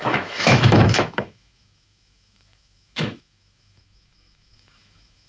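A silenced pistol shot, followed at once by about a second of loud heavy thuds, and a second silenced shot about two and a half seconds in. A faint steady chirring of insects runs underneath.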